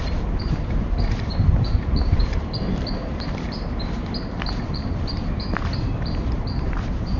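Footsteps on a canal towpath with outdoor background rumble, while short high chirps repeat rapidly and evenly, about three or four a second, through almost the whole stretch.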